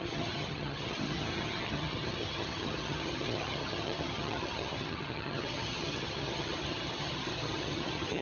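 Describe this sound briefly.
Coachbuilding workshop noise.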